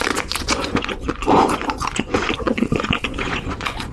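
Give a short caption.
Close-miked mukbang eating sounds: a person chewing and biting spicy-sauced seafood, wet smacking with many quick clicks and crunches.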